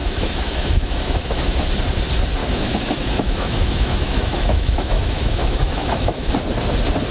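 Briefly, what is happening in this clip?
Steam-hauled train behind BR Standard Class 7 Pacific 70013 running at speed: wheels clicking over the rail joints under a steady rush of noise.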